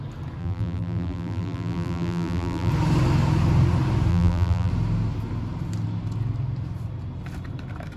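A road vehicle passing by, its low rumble swelling to a peak about three and a half seconds in and then fading away.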